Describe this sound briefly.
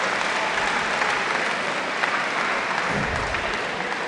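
Arena crowd applauding after a submission finish, a steady clapping that slowly dies down.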